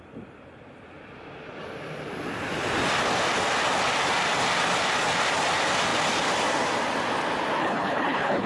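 Tohoku Shinkansen E5-series high-speed train passing at speed close by and running into a tunnel hood. A rushing roar builds quickly about one and a half seconds in and holds loud until near the end, easing slightly as the train goes into the tunnel.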